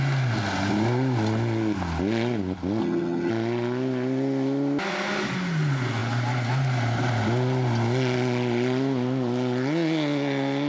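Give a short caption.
Rally car engines at full stage pace over several short roadside clips, the note climbing under acceleration and dropping at each gear change or lift.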